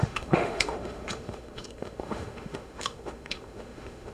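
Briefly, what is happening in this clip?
Close-up chewing of crispy fried chicken.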